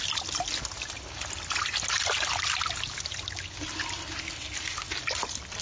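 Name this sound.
wet mud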